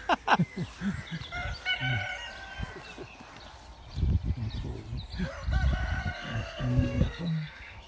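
A rooster crowing: one long call starting a little over a second in, with a low rumbling later on.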